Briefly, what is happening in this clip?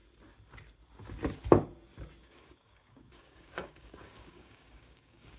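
Thin plastic bag crinkling and rustling as it is handled and pulled off a new toaster, with a few sharper, louder moments.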